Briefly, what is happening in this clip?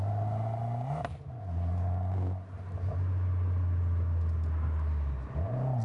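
Fiat 500 Abarth's 1.4-litre turbocharged four-cylinder engine through a Skytune aftermarket exhaust, heard from inside the car: the engine pitch climbs under acceleration and drops sharply at each gear change, over and over, with some slower falls as the driver lifts off.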